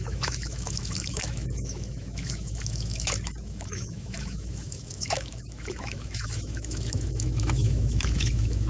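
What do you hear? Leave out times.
Water trickling and dripping around a gliding canoe, with many scattered sharp drip ticks over a low steady rumble.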